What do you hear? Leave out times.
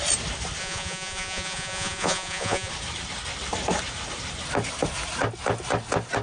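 Large kitchen knife chopping cucumber and green pepper on a wooden cutting board.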